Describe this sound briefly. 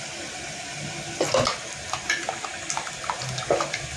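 A spoon clinking and tapping against a steel bowl and a plastic jar.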